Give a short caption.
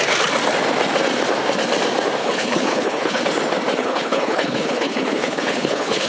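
A CP 1960-class diesel locomotive hauling loaded hopper wagons. Its engine runs steadily as it approaches.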